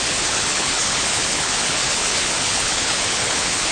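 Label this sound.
static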